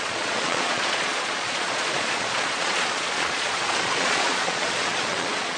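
Surf washing onto a sandy beach and swirling around shallow water: a steady, unbroken rush of water.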